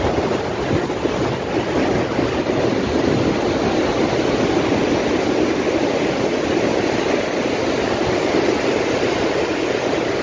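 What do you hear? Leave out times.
Ocean surf breaking over a rocky shore: a steady wash of waves that swells and eases.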